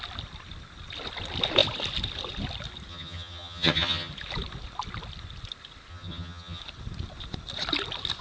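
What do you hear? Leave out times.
Wind buffeting the microphone with water lapping at a flats skiff's hull, and a few brief sharp splashes.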